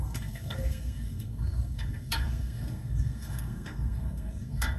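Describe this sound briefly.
Irregular metallic clicks and clinks of an open-end wrench working a bolt on a truck's drum-brake shoe assembly, a dozen or so sharp ticks at uneven intervals over a steady low rumble.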